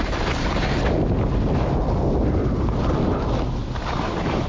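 Wind buffeting the microphone of a camera carried by a moving skier, a loud steady rumble, with skis hissing and scraping over packed snow.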